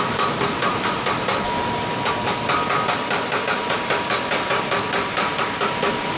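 Small hammer tapping rapidly on the copper tube ends of heat exchanger cores, about four sharp strikes a second, fitting parts onto them. A faint steady high tone hums behind it for most of the stretch.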